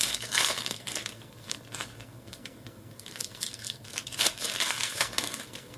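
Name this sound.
card pack wrapper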